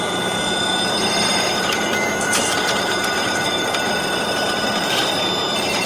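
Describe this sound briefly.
RC rock crawler's electric motor and geared drivetrain whining steadily as it crawls, with a few faint clicks.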